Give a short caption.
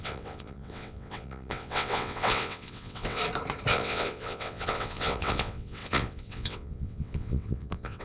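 Irregular knocks, clatter and scraping from roofing tools and materials being handled.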